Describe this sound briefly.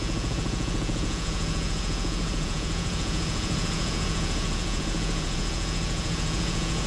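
Helicopter running steadily in flight: an even, loud engine and rotor drone that does not change.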